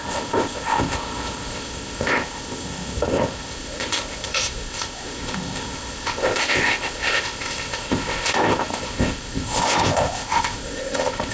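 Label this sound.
metal box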